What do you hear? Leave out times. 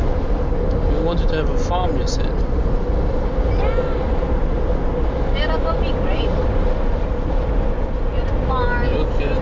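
Steady road noise from a car driving at highway speed, heard from inside the cabin: a constant low rumble of engine and tyres with a steady hum. Snatches of faint voices come and go over it.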